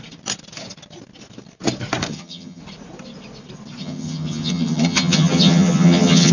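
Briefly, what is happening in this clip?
Small taps and clicks of wooden popsicle sticks being handled on a plywood board.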